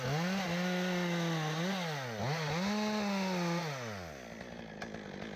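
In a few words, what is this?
chainsaw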